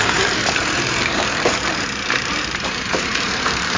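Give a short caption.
Small wheels of a die-cast toy Ford Mustang GT rolling as it is pushed by hand across a wooden floor: a steady gritty rolling noise with scattered light clicks.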